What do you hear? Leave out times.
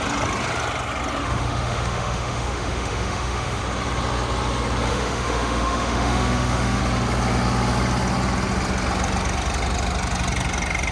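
Tractor diesel engine running, its pitch rising and falling.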